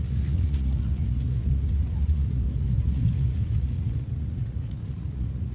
San Vicente, Antioquia, Colombia - The wind that shakes the Guaduas
Field record made in rural areas close to San Vicente, Antioquia, Colombia.
Guadua's trees been shaked by the wind.
Inner microphones Zoom H2n placed 1m over the ground.
XY mode.
15 September 2013, 10:36